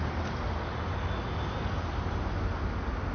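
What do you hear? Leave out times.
Road traffic: car engines running and cars driving past in a busy parking area, as a steady noise over a low hum.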